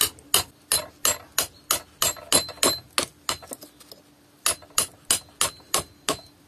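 A small hammer striking a small steel chisel in quick, even taps, about three a second, driving copper winding wire out of the slots of an electric motor's laminated steel stator. The taps stop for about a second midway, then resume and grow lighter near the end.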